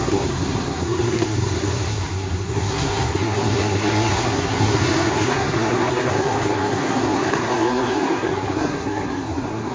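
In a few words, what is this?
race car engine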